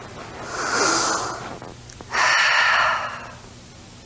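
A woman letting out two relaxed, breathy sighs: a soft one about a second in and a longer, louder one about halfway through.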